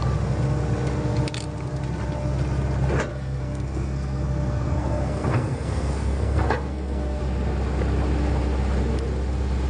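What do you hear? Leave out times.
Hitachi 110 excavator's diesel engine running steadily, with about six sharp knocks from the bucket digging at scattered moments.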